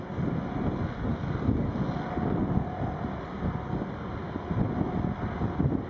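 Heavy diesel quarry machinery running steadily, with wind buffeting the microphone.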